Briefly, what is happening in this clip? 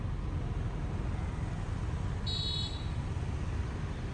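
Steady rush of wind and road noise with the low running of a Honda motor scooter under way at street speed, with traffic around.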